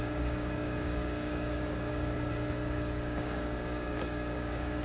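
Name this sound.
hum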